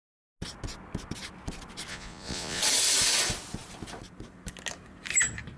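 Handling noises: small clicks and knocks, starting after a moment of silence, with a louder rushing rub lasting about a second near the middle and a short high squeak about five seconds in.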